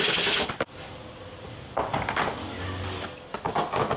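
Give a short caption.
Plastic housing halves of a cordless rotary hammer drill being scrubbed clean in a tray of soapy water.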